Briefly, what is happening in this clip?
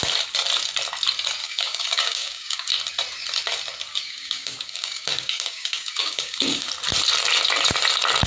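Mustard seeds, urad dal and dried red chillies sizzling in hot coconut oil in a clay pot, a tempering, with many sharp pops and crackles from the mustard seeds.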